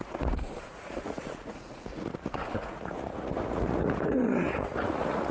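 Handling noise from a small action camera pressed against clothing: rubbing and scraping with scattered knocks, with a brief falling pitched sound a little past four seconds.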